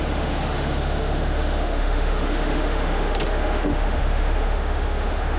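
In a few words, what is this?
truck engine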